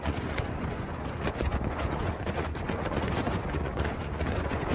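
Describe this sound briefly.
Wind buffeting the microphone aboard a boat under way.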